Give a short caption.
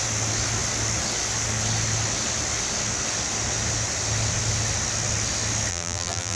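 Steady high-pitched chorus of cicadas over the broad rushing of a mountain stream, with a low hum that swells and fades now and then.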